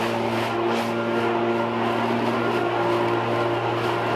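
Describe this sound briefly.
Stihl BR700 two-stroke backpack leaf blower running at full throttle with a rush of air from the tube.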